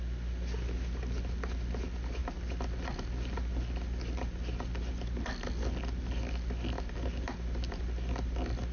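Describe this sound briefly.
Scattered clicks and knocks of plastic parts being handled and pressed into place on the underside of a robot vacuum.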